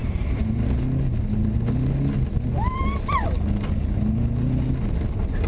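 Rally car engine heard from inside the cabin, running hard, its pitch climbing and dropping as it accelerates and changes gear. A child's short excited shout rises and falls about two and a half seconds in.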